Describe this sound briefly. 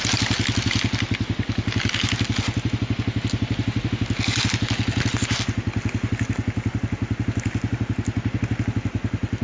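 A small engine idling steadily with a fast, even pulse, with occasional crackles of dry leaves being handled.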